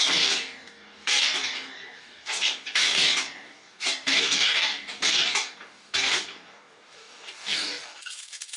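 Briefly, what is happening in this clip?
Cordless drill driving stainless steel screws into a steel gate frame, run in a series of short bursts.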